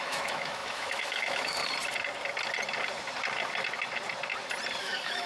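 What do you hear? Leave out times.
Chiba Urban Monorail 0 Series suspended train running between stations, its sound sped up fivefold, so the running noise becomes a high squealing, rattling hiss with gliding tones.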